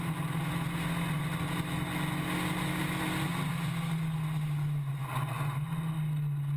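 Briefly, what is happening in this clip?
Formula Basic single-seater's engine running hard at racing revs, heard up close from the car, with a steady hiss of wind and tyres.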